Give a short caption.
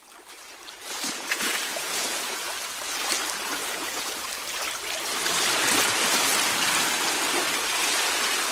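Rushing water, like a stream or surf, fading in and swelling and easing in slow waves.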